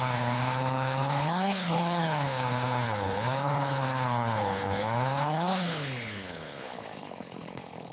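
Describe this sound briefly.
Husqvarna 445 50cc two-stroke chainsaw revving up and ripping lengthwise through a log. The engine note drops under load and rises again in short surges during the cut.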